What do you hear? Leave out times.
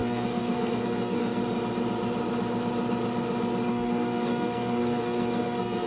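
Electric motor of a gem-cutting rig running steadily, spinning the cutting disc while a blue gemstone is cut against it: a constant hum with no change in speed.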